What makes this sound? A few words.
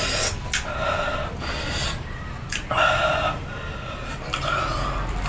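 breathing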